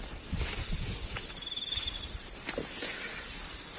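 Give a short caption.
Steady, high-pitched insect chirring from crickets or similar insects in the grass.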